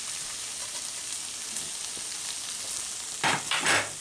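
Bolognese meat sauce simmering in a frying pan with a steady sizzle. A couple of loud clattering knocks come about three and a half seconds in.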